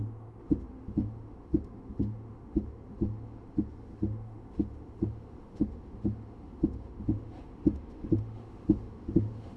quarry, Marušići, Croatia - void voices - stony chambers of exploitation - reflector, broken, trapped between
time moves slow here, it seems everything is the same, only seasons circulate and different winds blow around, but this time change is radical, reflector has fallen, found it trapped between blocks of stone on the floor